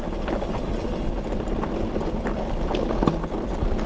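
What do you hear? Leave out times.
Electric mountain bike riding over a rough track: tyres crunching and the bike rattling, with wind rumbling on the handlebar-mounted camera's microphone.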